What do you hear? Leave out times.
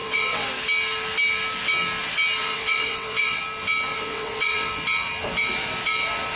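Western Maryland No. 734, a 2-8-0 steam locomotive, hissing steam steadily at slow work.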